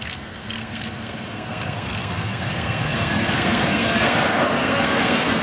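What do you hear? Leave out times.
Boeing 737-900ER's twin CFM56-7B turbofan engines at takeoff thrust as the airliner lifts off and climbs out.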